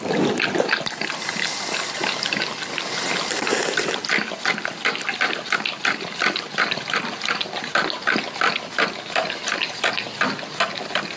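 A golden retriever licking yogurt out of a small plastic cup: wet, smacking licks, softer and less regular at first, then steady at about three a second from about three and a half seconds in.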